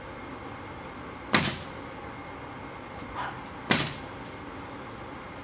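A dog barks twice, two sharp loud barks about two and a half seconds apart, over a steady background hum.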